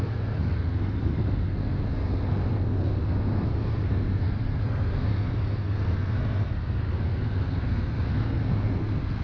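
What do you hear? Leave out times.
Motor launch's engine running steadily at cruising speed, a constant low drone, with a rushing noise of wind and water over it.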